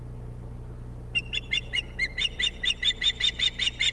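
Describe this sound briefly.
Osprey calling from its nest.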